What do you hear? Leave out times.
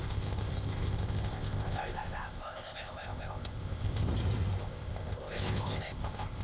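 V8 engine of a Jeep Wrangler YJ running at low revs as it crawls over rock, swelling and dipping with the throttle, with people talking over it.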